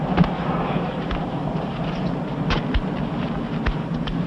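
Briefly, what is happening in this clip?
Shovels digging in beach sand, with a scattered, irregular run of sharp clicks and scrapes over a steady low hum.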